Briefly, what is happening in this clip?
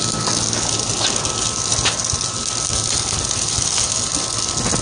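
Beef ribs sizzling faintly over hot charcoal on an open kettle grill, with scattered small crackles and ticks from the fire.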